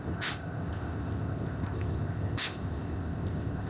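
A sticker packet's wrapper is torn open by hand: two short crinkling rips about two seconds apart, over a faint steady hum.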